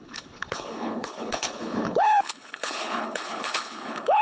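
Volley of shotgun shots from several guns, about eight sharp cracks at uneven intervals, aimed at teal coming into the decoys. A pitched sliding cry comes about two seconds in, and a louder one falling in pitch near the end.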